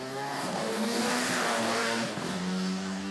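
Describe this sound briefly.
Hill-climb race car coming up the course at full throttle.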